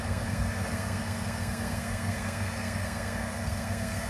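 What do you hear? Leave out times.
Komatsu hydraulic excavator's diesel engine running steadily at a constant speed.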